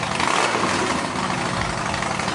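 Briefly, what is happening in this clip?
Harley-Davidson Breakout's V-twin engine running through a newly fitted aftermarket exhaust, idling between several throttle blips that rise and fall in pitch.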